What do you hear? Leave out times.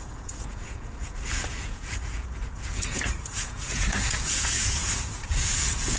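Hand and sleeve rubbing and rustling inside an engine bay while a worm-drive Jubilee hose clip is loosened, with scattered small irregular clicks of metal.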